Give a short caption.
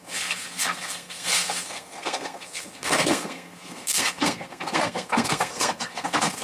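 Dishwasher reassembly handling noise: scattered clicks, knocks and rubbing as the sheet-metal side panel is handled and fitted.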